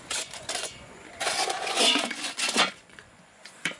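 Metal lid of a charcoal kettle grill being set back on: a short scrape, then a longer scraping clatter of metal on metal, and a small click near the end.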